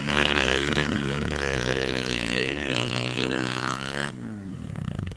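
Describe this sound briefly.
ATV engine revving hard as the quad drives into a deep mud hole, its pitch climbing and wavering under a hiss of spray.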